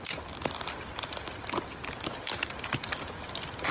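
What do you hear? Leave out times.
Scattered small snaps, crinkles and rustles of dry kindling and birch bark being handled to lay a campfire.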